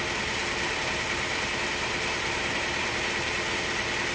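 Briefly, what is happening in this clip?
Band sawmill running, its band blade ripping a teak log lengthwise.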